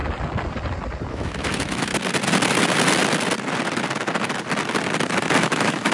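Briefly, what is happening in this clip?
Highway riding noise heard from a moving motorcycle: wind rushing over the microphone along with road and engine noise, with a rapid crackling.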